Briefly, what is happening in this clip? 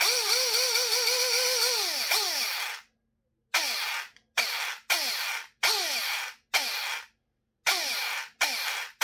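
Bare airsoft AEG V2 gearbox with helical gears, shimmed and sprung for an M160 spring, run by its motor in bursts as the trigger is pulled: the motor and gears whine, some bursts steady, others dipping in pitch again and again as each cycle compresses the spring.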